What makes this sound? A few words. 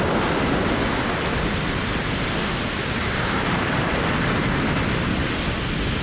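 ocean surf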